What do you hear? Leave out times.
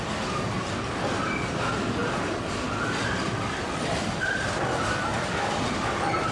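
Loud, steady running of olive oil mill machinery.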